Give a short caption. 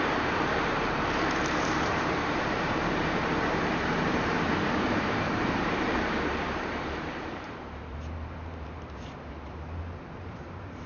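PCC electric streetcar pulling out of the station.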